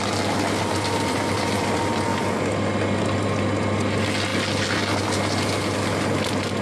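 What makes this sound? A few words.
paper shredder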